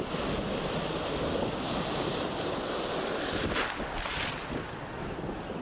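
Sea surf rushing and washing around a wading angler, with wind buffeting the microphone: a loud, steady rush. About three and a half seconds in, a wave splashes up against the camera.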